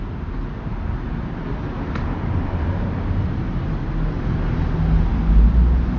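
City street traffic: a steady low rumble of passing motor vehicles, swelling into a louder engine rumble in the last couple of seconds, with a single brief click a little over one and a half seconds in.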